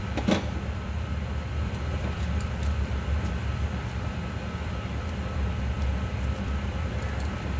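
A steady low mechanical hum, with one sharp click about half a second in.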